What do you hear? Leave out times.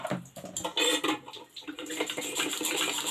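Hand-operated potato chips slicer shaving raw potatoes into thin slices.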